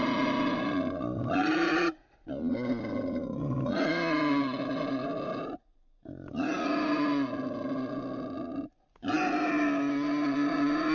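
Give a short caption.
Wild boar vocalisations.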